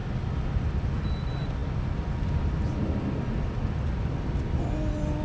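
Steady low rumble with no clear pitch, with a brief faint hum near the end.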